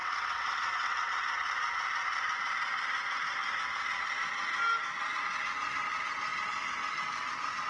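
OO gauge model goods wagons rolling along the track, a steady rattle and clatter of their small wheels on the rails.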